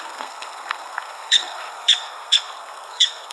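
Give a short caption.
Black-tailed prairie dog calling.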